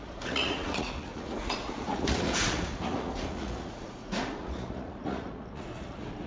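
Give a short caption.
Batting cage noise: a steady low rumble with scattered sharp cracks and clanks of balls and bats.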